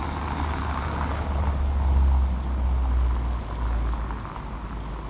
Leuschnerdamm - street sounds, radio
sounds from the nearby garden, people listening sports radio in front of house
Berlin, Germany, 22 August